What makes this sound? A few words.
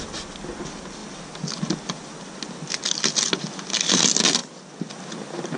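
camera handling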